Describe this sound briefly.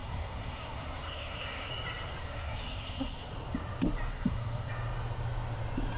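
Wild turkey gobbler gobbling.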